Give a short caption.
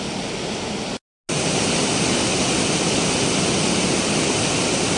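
Steady rushing of water spilling over a weir on a full irrigation canal, heard in several short clips separated by brief silent cuts.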